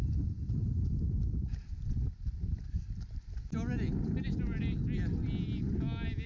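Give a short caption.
Headwind buffeting the microphone of a camera carried by a runner, a heavy low noise, with footfalls on the promenade paving.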